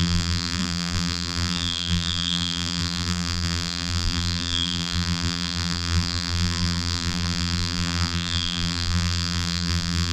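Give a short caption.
Dusk insect chorus, crickets trilling steadily at a high pitch.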